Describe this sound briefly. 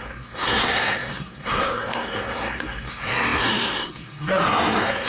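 Steady high-pitched insect chorus.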